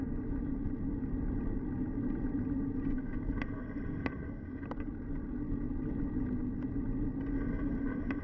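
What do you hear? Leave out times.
Riding noise picked up by a camera mounted on a moving bicycle: a steady rumble of tyres and wind, with scattered sharp clicks and knocks as the bike and mount jolt over the road surface.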